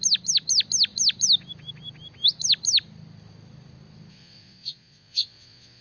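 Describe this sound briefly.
White-headed munia (emprit kaji) chirping.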